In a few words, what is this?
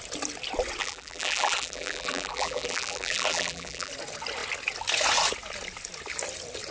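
water splashing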